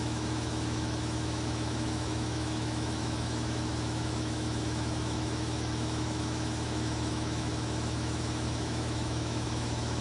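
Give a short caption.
Zlín Z-42 light aircraft's piston engine and propeller running at a steady, unchanging speed: a constant drone with a strong low hum.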